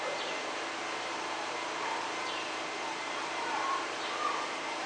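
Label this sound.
outdoor ambience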